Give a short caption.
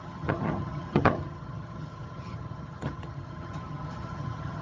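Steady mechanical hum with a constant thin whine, like an idling vehicle engine.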